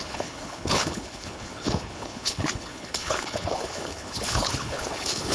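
Footsteps sloshing through shallow water and wet leaf litter, a stride at a time at an uneven pace.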